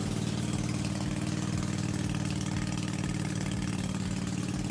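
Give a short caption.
Cub Cadet RZT-50 zero-turn mower engine running steadily.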